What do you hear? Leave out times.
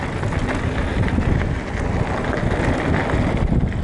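Mountain bike ridden fast over a loose gravel trail: the tyres crunch and the bike rattles continuously, with many sharp knocks and clatters as it runs over stones.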